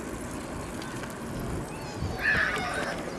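Outdoor ambience with a steady low rumble and a short high-pitched call about three quarters of the way through.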